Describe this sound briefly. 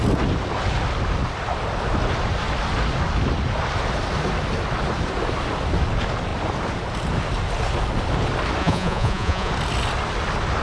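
Wind buffeting the GoPro's microphone over the rush and hiss of water along a Prindle 19 catamaran's hulls sailing at speed, about 11 to 14 mph. Steady, with no single event standing out.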